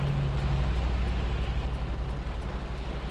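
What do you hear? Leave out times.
Heavy rain drumming on a car's roof and windshield, heard from inside the cabin, with a low steady hum beneath it.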